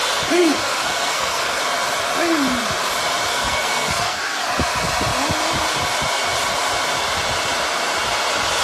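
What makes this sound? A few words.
hair dryer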